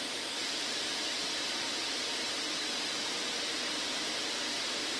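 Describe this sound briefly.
Boeing 747-400 air-driven hydraulic pumps (ADPs) running hard on ground pneumatic air, a loud, steady rushing whine, while they power a landing-gear retraction test.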